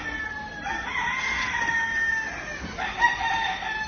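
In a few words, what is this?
rooster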